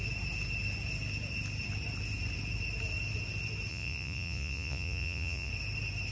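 Insects calling in a steady, unbroken high-pitched drone, over a low steady hum.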